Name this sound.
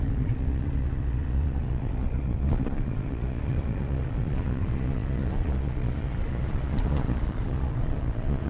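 road noise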